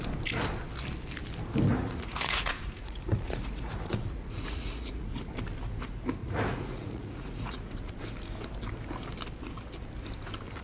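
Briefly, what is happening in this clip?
Close-miked biting and chewing of a cheese-stuffed bread. A handful of sharp, crunchy bites at intervals stand out over continuous wet chewing.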